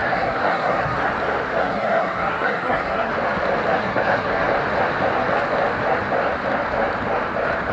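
Model train rolling steadily along its track: a continuous rumble of metal wheels on the rails and the locomotive's motor, heard close up from a car riding on the train.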